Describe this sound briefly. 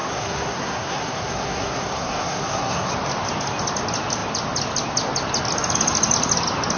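Outdoor evening ambience.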